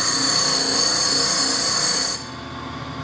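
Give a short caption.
Bench grinder's wire wheel brushing a brazed stainless steel percolator lid deflector to clean off flux and discoloration.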